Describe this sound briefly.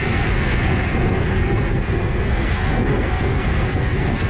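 Steady rush of wind over a bike-mounted camera's microphone at about 22 mph, mixed with the tyre noise of road bikes riding in a pack on asphalt.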